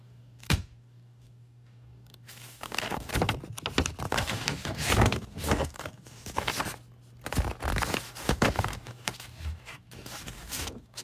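Paper rustling and crinkling in irregular bursts for several seconds as a folder and notebook are handled and pages are flipped. A sharp knock comes shortly before, another near the end, and a steady low hum runs underneath.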